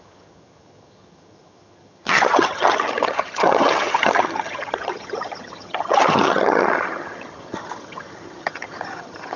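A sudden splash as a bowfishing arrow is shot into shallow water about two seconds in, followed by more bursts of splashing and sloshing close by, the last big one around six seconds in, then tailing off into quieter sloshing.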